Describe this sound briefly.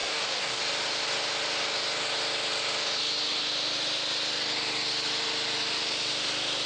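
Pressure washer running steadily while its spray hisses against a car's paint, rinsing off foamed car soap.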